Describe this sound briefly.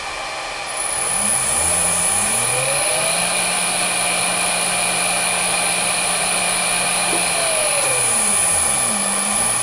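Cooling fan of an XSY-AT1 variable frequency drive spinning up and running with a steady whir.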